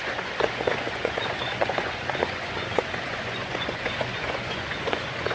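Rain falling at night: a steady hiss with many small, irregular drops and ticks.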